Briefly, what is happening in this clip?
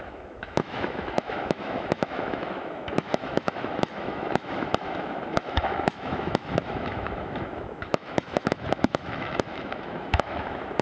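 Fireworks display: aerial shells bursting in a rapid string of sharp bangs over continuous crackling.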